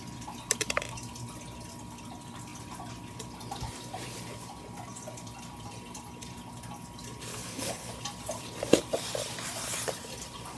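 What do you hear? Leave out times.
Small plastic clicks and taps of perler beads being set onto a clear plastic pegboard by hand.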